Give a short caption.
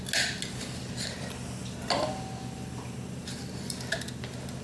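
Blackberries dropped one at a time into a stemmed wine glass, about five or six separate soft taps spread out.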